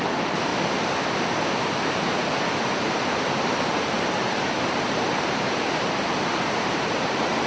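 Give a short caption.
Floodwater of the Oxtongue River rushing through its rapids: a steady, unbroken rush of churning whitewater.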